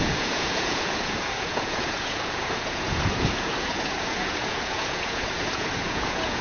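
Steady rush and splash of water from Cliff Geyser erupting beside a flowing creek.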